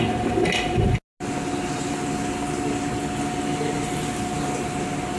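Water running from the hot-water tap of an earth stove's built-in tank into a thermos flask. After a cut about half a second in, a steady stream of water is poured from a stainless steel basin into the stove's water tank to refill it.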